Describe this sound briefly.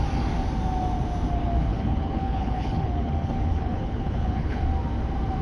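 Nagoya subway Higashiyama Line train heard from inside the car as it runs into a station.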